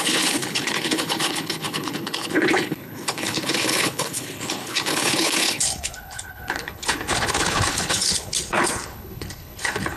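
Bamboo chopsticks clicking and clattering against one another as they are pushed and packed tightly into a plastic tube, a dense run of rapid wooden clicks; about halfway through the clicks thin out, with one sharper click near the end.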